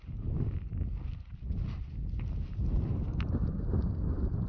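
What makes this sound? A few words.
shotgun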